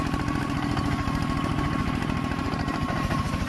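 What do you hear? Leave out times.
Two-wheel walking tractor's single-cylinder diesel engine running steadily with a fast, even chugging beat as it ploughs through paddy mud.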